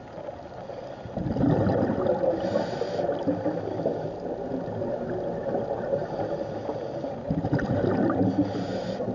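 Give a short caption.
Scuba diver breathing through a regulator, heard through an underwater camera.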